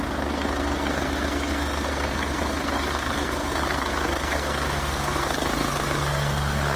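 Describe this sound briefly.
Helicopter coming in to land.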